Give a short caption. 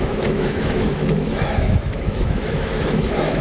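Steady wind rushing over the microphone of a bike-mounted action camera as the road bike rolls along at speed.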